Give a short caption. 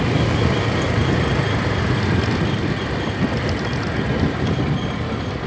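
Honda motorcycle engine running steadily while the bike rides along a dirt road, under a continuous rush of wind and road noise.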